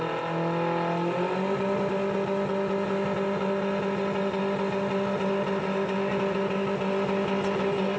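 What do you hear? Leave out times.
Minivan engine held at high revs during a burnout, its tyres spinning on the pavement.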